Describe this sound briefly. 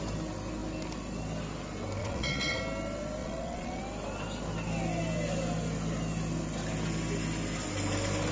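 JCB 3DX backhoe loader's diesel engine running under load as the backhoe arm digs and lifts soil, with a whine that slowly rises and falls in pitch as the arm moves.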